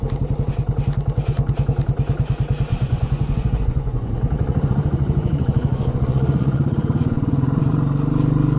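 Royal Enfield Bullet's single-cylinder engine running at low speed over rough ground, a steady rapid thumping of about ten beats a second. A brief hiss comes about two and a half seconds in, and the engine note grows stronger from about six and a half seconds in.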